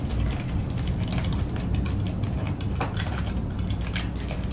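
Crinkled aluminium baking foil crackling as it is pressed into place around a tea light, an irregular run of small crisp clicks.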